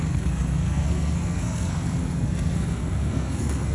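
Steady low rumble of outdoor street noise with a faint engine-like hum.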